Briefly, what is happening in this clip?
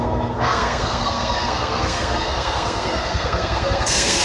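Steam-powered sawmill machinery running: flat belts and pulleys turning with a steady low rumble. Loud steam hissing comes in several long spells over it.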